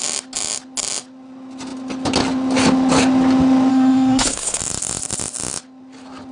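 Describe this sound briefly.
Wire-feed MIG welder laying a series of spot and tack welds on steel angle iron: crackling, sizzling arc bursts with a low steady hum under each.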